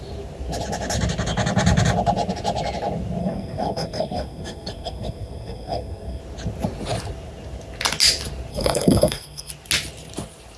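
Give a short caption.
Felt-tip markers scratching across paper in three stretches of colouring strokes, with a few sharp clicks in the gaps between them as one marker is swapped for another.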